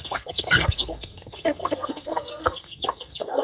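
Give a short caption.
Flock of chickens, roosters, hens and chicks, calling in many short bursts over a steady high-pitched drone.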